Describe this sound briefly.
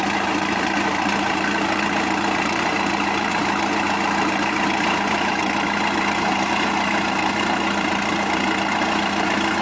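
Cummins 4BT four-cylinder turbo diesel in a Jeep YJ running at low, steady revs, with no revving, as the Jeep crawls a rock ledge.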